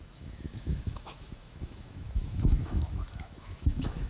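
Handheld microphone handling noise: low rustling and bumps as it is picked up and moved, with a louder thud about two and a half seconds in and a sharp knock near the end.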